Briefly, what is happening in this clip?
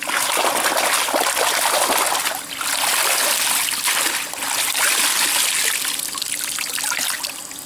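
Water trickling and splashing as a woven bamboo basket is dipped and worked in shallow muddy water, in several long surges, with splashing steps through the shallows in between.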